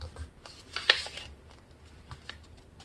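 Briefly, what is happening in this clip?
A sheet of paper being folded and creased by hand on a tabletop: soft, irregular rustles, crinkles and fingertip scrapes as the fold is lined up and pressed flat.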